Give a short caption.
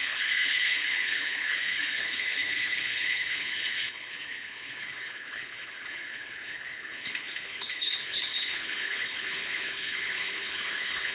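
Battery-powered Trackmaster toy train engine running along plastic track, its small electric motor giving a steady high whine over the rattle of the wheels.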